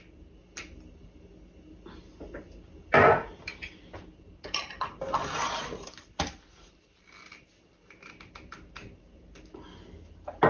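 Metal lids being screwed tightly onto hot glass jars of red currant jelly, with a rasping stretch of lid and tea-towel friction and scattered clinks and knocks of glass and metal as the jars are handled on the tray. The loudest is a sharp knock about two and a half seconds in.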